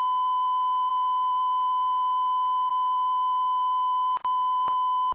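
Loud, steady 1 kHz line-up test tone, the reference tone laid at the head of a broadcast tape. It drops out for an instant with a click about four seconds in, clicks again a moment later, and cuts off suddenly near the end.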